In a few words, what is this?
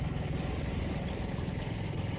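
outboard motor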